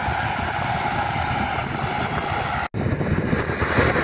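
New Holland TS6.120 tractor engine running steadily under load while pulling a heavy 26-disc harrow through dry soil. The sound cuts out for an instant about two and a half seconds in, then comes back louder and brighter as the tractor is nearer.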